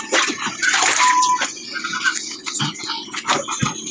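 An otter splashing in a tub of water and clambering out over its rim, with scattered wet slaps, drips and clicks, and a brief steady high tone about a second in.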